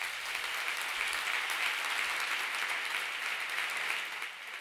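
A large seated audience applauding steadily, with many hands clapping at once. It eases off slightly near the end.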